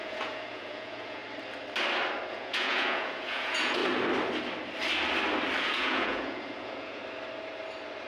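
Steady running hum of a U-type ribbon mixer's electric motor and drive, broken in the middle by a run of five loud, rough bangs about a second apart.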